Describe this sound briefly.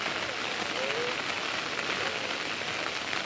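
Steady heavy rain falling, an even continuous hiss.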